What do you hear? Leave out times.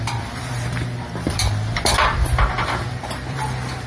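Aluminium ladder knocking and clicking as a person climbs its rungs.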